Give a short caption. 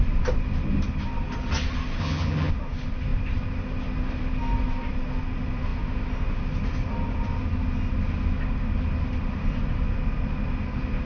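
Siemens Combino tram running with a steady hum.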